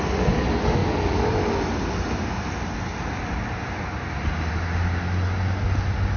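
Motor vehicle engines running at a roadside traffic stop, a low steady hum that grows stronger about four seconds in as the stopped pickup pulls away.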